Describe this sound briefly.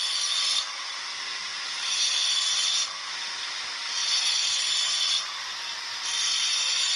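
Angle grinder with a cutting disc scoring grooves into the face of a flour-mill millstone while the stone is being dressed.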